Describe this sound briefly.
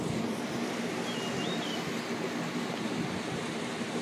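Steady rush of a small waterfall and breeze.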